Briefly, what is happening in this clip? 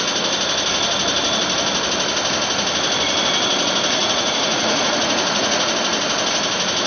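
Diesel-electric freight locomotive (a KCR EMD G16) running at a distance, heard as a steady, rapid mechanical clatter under a strong hiss.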